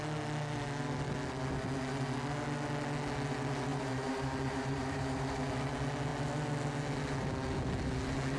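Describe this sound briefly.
DJI S800 hexacopter's six Tiger MN4014 320KV brushless motors spinning 15-inch propellers.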